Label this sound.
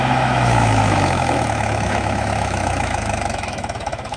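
tractor engine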